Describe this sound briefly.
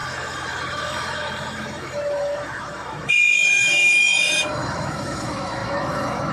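XCMG XE140 excavator's diesel engine running under load as the machine works.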